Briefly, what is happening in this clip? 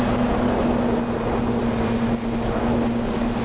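TBS Discovery Pro quadcopter's electric motors and propellers whining steadily, as heard by the camera on board in flight.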